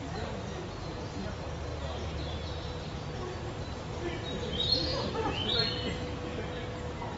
вулиця Нагірна, Вінниця, Вінницька область, Україна - Alley12,7sound13natureconversations
Ukraine / Vinnytsia / project Alley 12,7 / sound #13 / nature - conversations